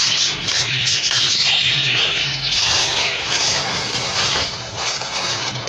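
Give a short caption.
A flock of small caged birds in an aviary chirping busily, many quick high calls overlapping throughout.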